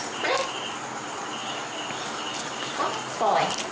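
Baby macaque crying in short, high-pitched calls: a brief one about half a second in and a louder, longer one that falls in pitch near the end.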